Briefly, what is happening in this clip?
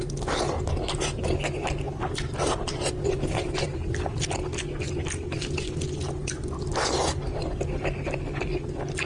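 Close-up sounds of eating by hand: fingers mixing rice and egg curry on a platter, and chewing, with many short sharp clicks and smacks throughout. A steady low hum runs underneath.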